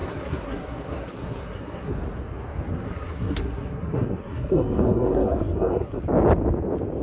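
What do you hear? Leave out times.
City street ambience: a steady traffic rumble with vehicles passing, and wind buffeting the microphone.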